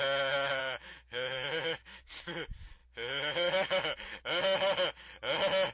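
A man laughing loudly in a drawn-out 'hue hue hue' laugh, in voiced bursts of up to about a second with short breaks between them.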